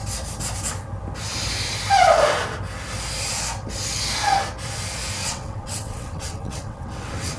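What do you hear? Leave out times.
Felt-tip marker rubbing on paper in repeated back-and-forth coloring strokes, a faint scratchy hiss that stops and starts with each stroke. Three short falling squeaks cut through it.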